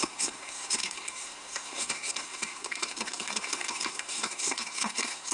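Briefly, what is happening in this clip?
Flat steel hand tool scraping and filing the outside of a wooden kuksa clamped in a vise.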